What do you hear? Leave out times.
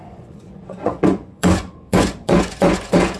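Hammer striking metal.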